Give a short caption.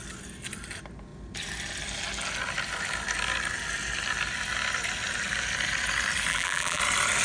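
Battery-powered toy micro boat's tiny motor and propeller whirring as it churns through water in a plastic tub.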